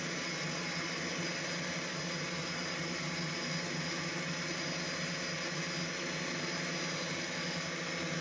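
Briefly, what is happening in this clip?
X8 octocopter's electric motors and propellers running steadily in flight: a loud, even whir with several constant whining pitches, heard close from the camera carried on the copter.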